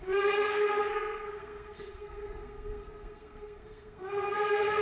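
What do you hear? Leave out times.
Steam locomotive whistle sounding two long blasts.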